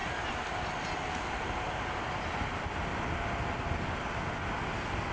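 Steady outdoor background noise at a bicycle race on a village road: an even rushing hiss over a low rumble, with indistinct voices in it. It cuts off suddenly shortly before the end.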